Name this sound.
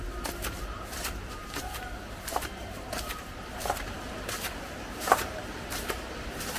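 footsteps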